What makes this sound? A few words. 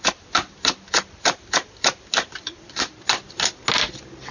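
playing cards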